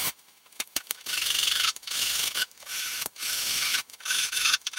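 A flush-cut hand saw sawing with short back-and-forth strokes, trimming wooden plugs flush with a pine workbench top. There is a brief burst from a cordless drill at the very start.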